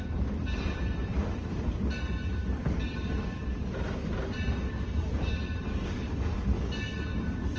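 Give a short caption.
Steady rumble and rail clatter of a passenger coach behind the 1873 Mason 0-6-4T steam locomotive Torch Lake.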